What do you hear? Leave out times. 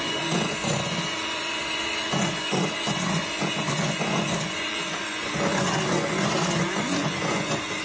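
Small electric hand mixer running steadily, its beaters whipping egg whites and powdered sugar into meringue icing in a stainless steel bowl, with a steady motor hum and an uneven rumble as the beaters work the thickening mixture. The little mixer is starting to get hot under the load.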